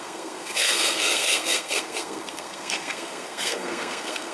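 Gloved hands rubbing and scraping against the steering rack and its mount under the car: a scraping spell about a second in, then a few short scrapes.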